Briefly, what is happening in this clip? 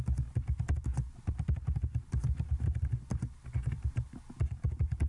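Fast typing on a computer keyboard.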